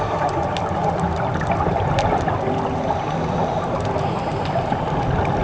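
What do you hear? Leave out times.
Underwater ambience through a camera's waterproof housing: a steady muffled rush of water with scattered sharp clicks.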